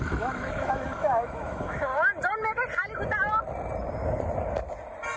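Road and wind noise from riding on a motorbike through traffic, with a short vehicle horn honk about four and a half seconds in.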